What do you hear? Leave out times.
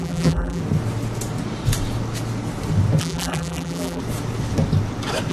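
Trading cards being flipped and handled: scattered light rustles and clicks, a few of them sharper, over a steady low electrical hum.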